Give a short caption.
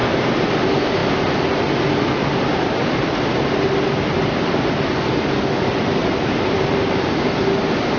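French fries production line machinery running: a steady mechanical noise from motors and conveyors, with a faint hum that comes and goes.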